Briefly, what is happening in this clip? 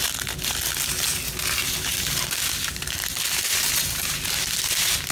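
Strips of small clear plastic bags of diamond-painting drills crinkling as they are handled. A near-continuous crackling rustle with a few brief pauses.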